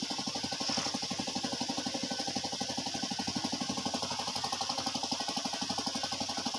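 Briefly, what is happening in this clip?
An engine running steadily with a fast, even knocking beat.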